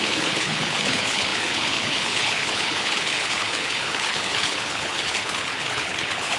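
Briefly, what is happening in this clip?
HO-scale model passenger train rolling along model track: a steady hiss of metal wheels on the rails, speckled with a fine crackle of tiny clicks.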